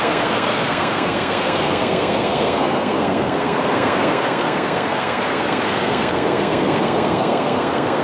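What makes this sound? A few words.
ocean waves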